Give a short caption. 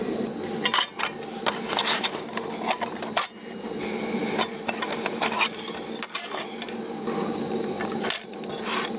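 Scattered clinks and knocks of camping gear being handled, several sharp ones, over a steady drone of insects.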